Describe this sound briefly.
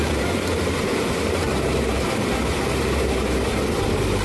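Fast-flowing water rushing steadily through a narrow rice-field irrigation channel, with an uneven low rumble underneath.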